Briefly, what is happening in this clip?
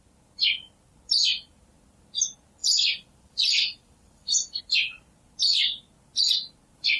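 A small bird chirping over and over.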